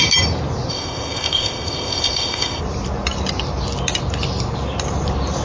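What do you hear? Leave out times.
Metal ladle skimming foam off a pot of boiling water.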